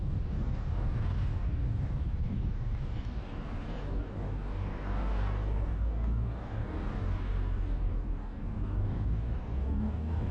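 Driving noise from a moving car: a steady low wind rumble on the microphone with road noise, and several rushes of passing traffic that swell and fade.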